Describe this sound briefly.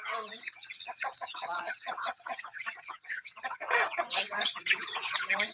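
A flock of chickens clucking and squawking while feeding, over many quick pecks ticking on the ground.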